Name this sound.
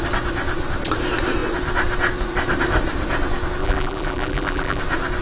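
pencil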